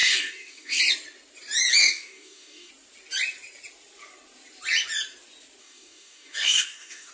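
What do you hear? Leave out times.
Cockatiels calling during mating, a male mounted on a hen.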